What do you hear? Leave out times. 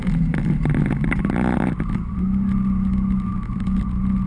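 Car engine heard from inside the cabin on an autocross run, its pitch rising and falling again and again as the car accelerates and slows through the course.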